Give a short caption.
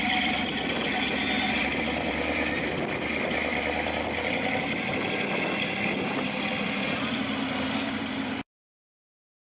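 Engines of classic cars running as they cruise slowly past at low revs, first a 1957-style Chevrolet hardtop.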